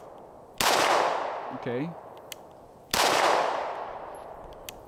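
Two shots from a Smith & Wesson SD9 2.0 9mm pistol, a little over two seconds apart, each sharp crack followed by an echo that dies away over more than a second.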